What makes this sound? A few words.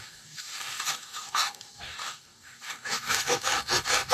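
saw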